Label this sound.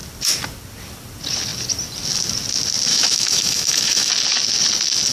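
lighter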